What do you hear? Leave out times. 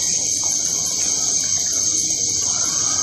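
Chicken karahi simmering in a wok, under a steady high-pitched shrill tone.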